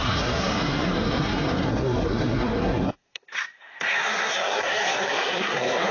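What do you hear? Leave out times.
Missile launched from a truck-mounted launcher.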